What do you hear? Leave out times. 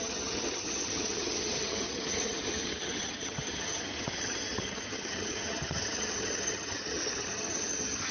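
Waterjet cutter's jet cutting a marble slab.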